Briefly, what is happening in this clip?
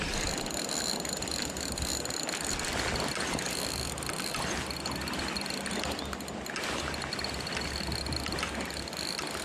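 Fishing reel being wound in steadily, its gears giving a thin, even whine with small scattered clicks, over a steady rush of moving water and wind.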